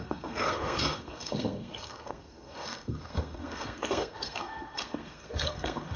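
Wet, smacking eating sounds of people eating rice and curry with their hands: chewing and lip smacks, with fingers mixing rice on steel plates. A sharp click about a second in is the loudest sound.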